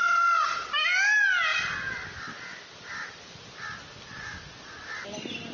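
Indian peafowl calling: two loud calls in quick succession, the second rising and then falling in pitch, followed by a run of fainter short notes.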